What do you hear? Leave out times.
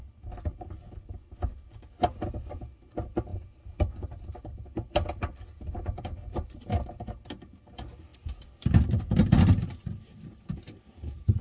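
Irregular clicks and knocks of a hand wrench turned on a kitchen faucet's mounting nut to loosen it.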